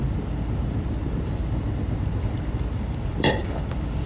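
Mostly quiet room tone with a faint click just after the start, then a short muffled splutter about three and a half seconds in from a man with his hand over his mouth, reacting to a mouthful of snack and Coca-Cola.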